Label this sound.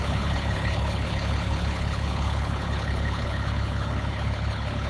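truck engine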